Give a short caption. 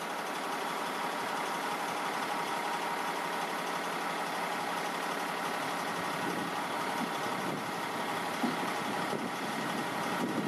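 Caterpillar diesel engine of a 1997 Ford LTL9000 tri-axle dump truck idling steadily while the raised dump body is lowered.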